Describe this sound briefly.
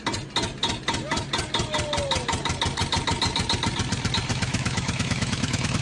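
Engine-like starting and revving sound: a loud run of pulses that speeds up steadily.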